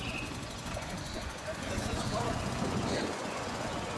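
A car engine running with a low, steady rumble that grows louder about halfway through, with people talking faintly in the background.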